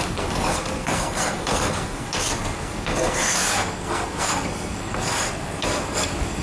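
Chalk writing on a chalkboard: a run of short, irregular scratchy strokes, with one longer stroke about three seconds in.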